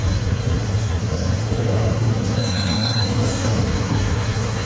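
A steady low rumble, with a faint distant voice from about two seconds in and a short high whistle near the middle.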